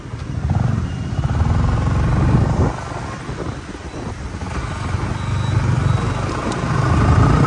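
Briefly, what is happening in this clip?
Motorcycle being ridden through traffic, the engine rising and falling as the rider speeds up and eases off.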